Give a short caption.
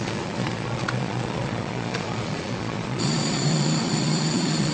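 Steady in-store hum and rumble, like a shopping cart rolling over a hard floor.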